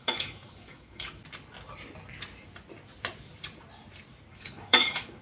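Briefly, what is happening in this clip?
A metal spoon clinking and scraping against a glass baking dish, between chewing and lip-smacking. It comes as irregular sharp clicks, a few close together at times and sparse at others.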